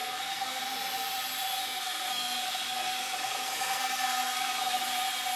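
Small electric motors of a scratch-built model VC-10 airliner in flight, a steady whine that holds one pitch over a hiss.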